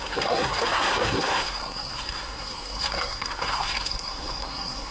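Shallow muddy stream water sloshing and splashing around a person wading and working in it, loudest in the first second or so, over the steady run of the stream. A thin, steady high tone runs underneath, with a few sharp clicks about three seconds in.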